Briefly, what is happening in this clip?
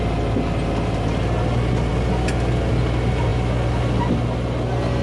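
The engine of a John Deere tractor pulling a farm ride train, running steadily as the train rolls along.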